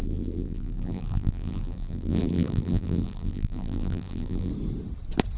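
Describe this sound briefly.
Kayak on the water.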